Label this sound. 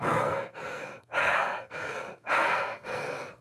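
breathing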